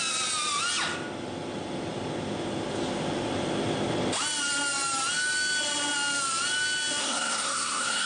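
Right-angle die grinder whining at high speed, its pitch dipping each time it is pressed into the truck's sheet metal. About a second in the whine winds down and gives way to a lower, rougher noise, then comes back with a quick rise after about three seconds.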